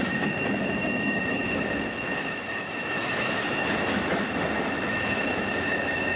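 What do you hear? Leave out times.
Freight train of double-stack container cars rolling past, a steady rumble of steel wheels on rail.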